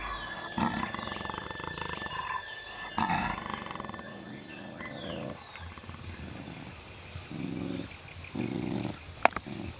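Black jaguar growling in several short rough bursts, over a steady high-pitched whine, with one sharp click near the end.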